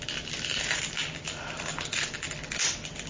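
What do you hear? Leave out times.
Fingers picking and prying at a doll's small folded card hang tag, which is hard to open: irregular light scratching and crinkling with scattered sharp clicks.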